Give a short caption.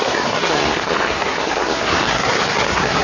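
Heavy rain falling steadily, a constant hiss.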